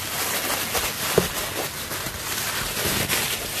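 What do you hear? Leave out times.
Plastic bubble wrap and packaging crinkling and rustling as it is handled.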